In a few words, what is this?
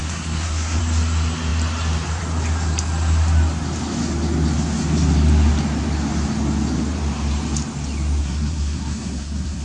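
vehicle engine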